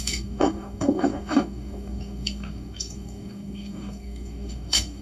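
Close-up mouth sounds of a person eating pumpkin porridge: a few short, wet chewing and smacking sounds about half a second to one and a half seconds in, and a single sharp click near the end.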